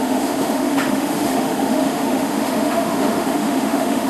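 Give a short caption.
Steady mechanical drone of bakery machinery in a tiled room, with a few light knocks from bread being worked in the tandoor with an iron rod.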